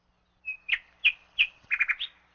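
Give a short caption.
Bird chirping.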